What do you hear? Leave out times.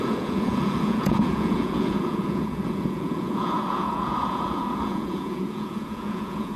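Steady scraping rush of a rider sliding down packed, groomed snow, picked up by a helmet-mounted camera.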